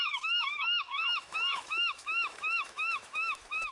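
Seagulls calling: a quick series of short, arched cries, about three a second, several overlapping at first, then growing fainter toward the end.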